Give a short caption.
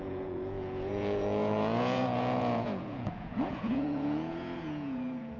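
Sprint-car V8 in a Nissan S13 Silvia drift car revving hard while drifting.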